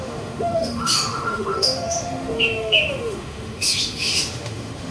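Barbary dove (puter pelung) cooing: a low coo that rises and then slides down in pitch, heard twice. Short, high chirps from smaller birds sound over it several times.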